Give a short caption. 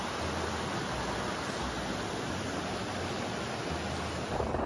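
Water rushing over a rock cascade in a river, a steady hiss.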